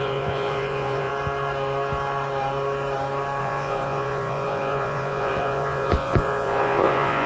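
Steady humming drone of the electric motors running in a LEGO pinball machine, with two sharp clicks about five and a half seconds in.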